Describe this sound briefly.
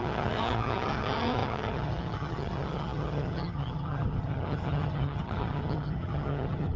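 Car engine revving hard again and again, its pitch rising and falling, with tyres screeching and spinning as the car drifts in tight donuts.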